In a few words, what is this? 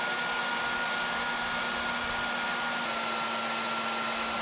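wet/dry vacuum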